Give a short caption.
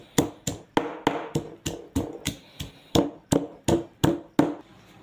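Stone pestle pounding cut onion in a marble mortar.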